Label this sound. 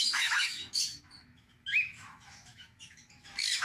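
conure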